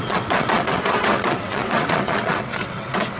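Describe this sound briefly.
Broad knife rapidly chopping chicken shawarma filling on a steel griddle tray.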